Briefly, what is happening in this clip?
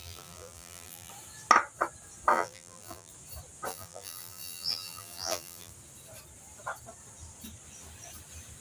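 Irregular light clicks, taps and knocks of hands working at the freshly fitted oil filter on a Mitsubishi 4DR5 diesel engine, which is not running.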